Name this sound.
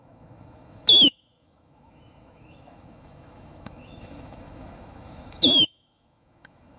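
parakeet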